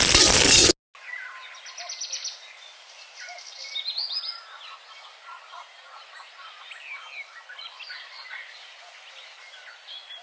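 Mustard seeds, dals, chillies and curry leaves sizzling in hot oil in an iron kadai, with a couple of ladle knocks against the pan. The sizzle cuts off suddenly about half a second in, leaving only faint bird calls, with a short trill twice.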